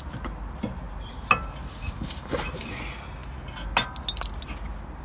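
Sharp metallic clinks and knocks from a VW Polo 6R's loose front brake caliper and pads being handled against the carrier bracket and disc. There are several separate knocks, the loudest about three and a half seconds in, some with a short ring.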